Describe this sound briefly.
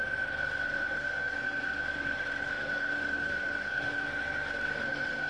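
Q'nique 19 longarm quilting machine running as it stitches free-motion quilting: a steady mechanical hum with a constant high whine.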